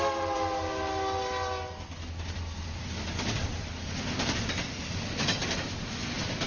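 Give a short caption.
A freight train passing close by, running with a steady rumble and wheels clattering over the rails. A diesel locomotive's air horn sounds repeated long blasts.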